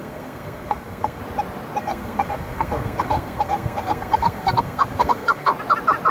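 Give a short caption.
Chukar partridge calling.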